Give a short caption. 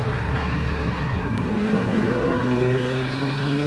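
Sports car engines accelerating hard one after another, a Ferrari 308's V8 and a classic Porsche 911's flat-six. Each engine's pitch climbs and drops back through several upshifts.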